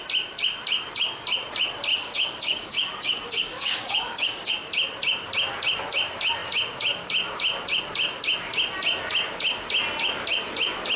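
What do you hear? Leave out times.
A few short chirps falling in pitch.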